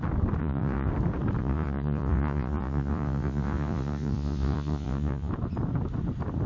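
Wind buffeting the microphone: a loud, steady rush of noise.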